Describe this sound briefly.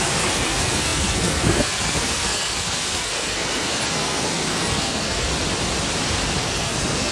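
Steady rushing of a mountain river flowing over rocks in a gorge, an even hiss and roar.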